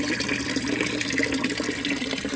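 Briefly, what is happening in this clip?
Steady running water of a small backyard fish pond, with water flowing or trickling continuously.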